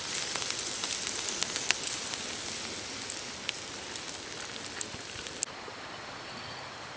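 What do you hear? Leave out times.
Wood campfire crackling and hissing under a whole chicken roasting on a bamboo spit, with many small pops.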